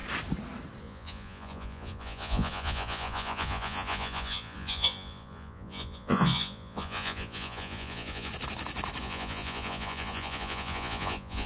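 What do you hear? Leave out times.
Wire brush scrubbing the die-cast metal body of a toy truck.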